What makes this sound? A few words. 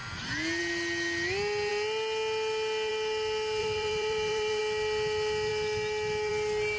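model airplane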